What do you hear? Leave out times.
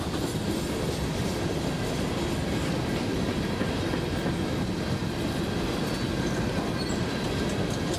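Freight train of open-top hopper cars rolling past close by: a steady rumble of steel wheels on rail, with a continuous run of clicks and clacks from the wheels passing over the rail joints.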